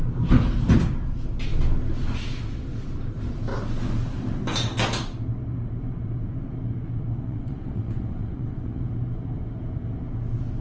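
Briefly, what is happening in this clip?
Station elevator doors sliding open and closed.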